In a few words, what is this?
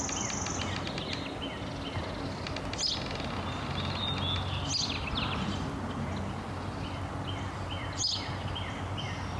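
jet airliner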